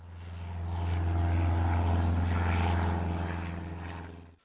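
Beechcraft Sundowner single-engine propeller plane flying past, its four-cylinder Lycoming engine and propeller making a steady low drone. The drone swells over the first second, holds, eases off a little and cuts off suddenly near the end.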